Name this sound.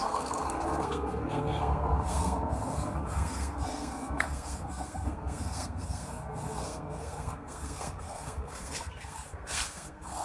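paintbrush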